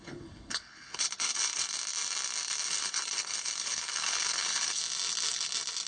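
Welding arc crackling steadily as a steel mounting pad is welded onto the floor pan. The arc strikes about a second in and holds a dense, even crackle.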